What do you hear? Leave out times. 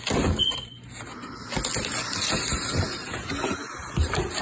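A cardboard shipping box being opened by gloved hands: flaps scraping and rustling as they are pulled apart, with several sharp knocks and clicks of the cardboard.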